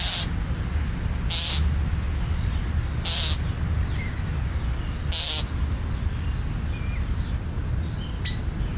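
Wild birds calling at a backyard feeding spot: a short, harsh call repeated four times about every two seconds, then once more near the end, with faint small chirps in between, over a steady low rumble.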